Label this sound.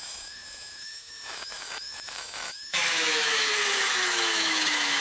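angle grinder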